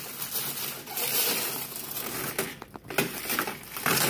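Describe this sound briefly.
Protective plastic film being peeled off a new refrigerator's shelves and crumpled in the hand, crackling in long stretches.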